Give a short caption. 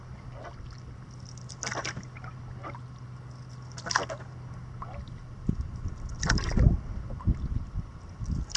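Kayak paddle strokes.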